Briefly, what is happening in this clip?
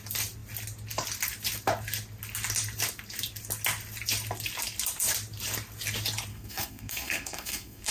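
Slime being mixed.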